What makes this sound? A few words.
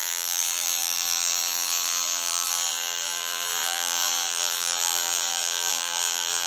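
angle grinder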